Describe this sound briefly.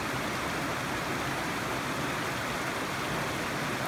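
Small mountain creek running over rocks: a steady, even rush of water.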